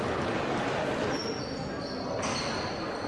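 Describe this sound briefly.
Indoor hockey play in a sports hall: shoes squeak again and again on the hall floor, in short high squeals, over echoing voices of players and spectators.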